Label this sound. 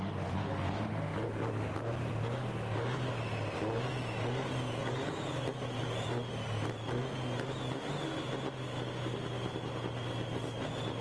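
truck engine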